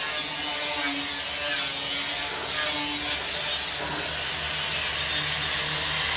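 Angle grinder running steadily against a metal truck exhaust pipe, a continuous abrasive grinding hiss that stops abruptly near the end.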